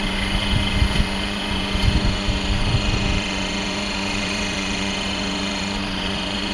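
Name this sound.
hydraulic pump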